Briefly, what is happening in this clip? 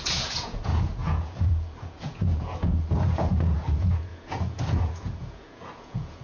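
Bullmastiff–rottweiler cross chasing a reflected light: excited whimpers and occasional barks over a run of quick clicks and scuffs from its paws and claws scrabbling on the rug and wooden floor.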